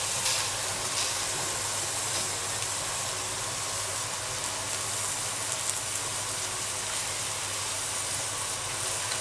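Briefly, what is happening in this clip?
Chunks of lamb sizzling steadily in an aluminium pot with no added oil, searing in their own melting fat over a lowered gas flame.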